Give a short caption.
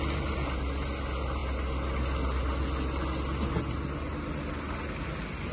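Scania V8 650 hp log truck, loaded with logs, driving past.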